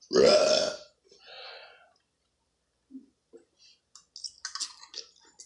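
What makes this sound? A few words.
burp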